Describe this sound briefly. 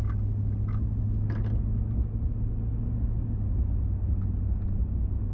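Steady low road and engine rumble inside a moving pickup truck's cab.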